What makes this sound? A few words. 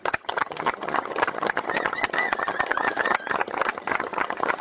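applause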